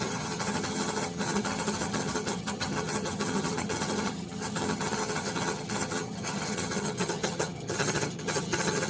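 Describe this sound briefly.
Electric dough-kneading machine running, its hook arm turning a large batch of flour-and-water dough in a stainless-steel bowl.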